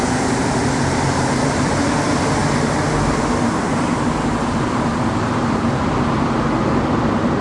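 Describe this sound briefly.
Montreal Metro Azur (MPM-10) rubber-tyred train pulling out of the station.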